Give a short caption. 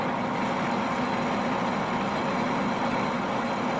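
Metal lathe running steadily under a turning cut, a carbide insert cutting a steel bar, with a few steady whining tones over the even cutting and machine noise.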